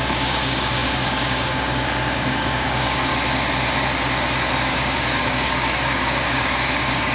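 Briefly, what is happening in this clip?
Band sawmill running steadily while a teak log on its carriage is sawn, the machine's noise even with a constant hum.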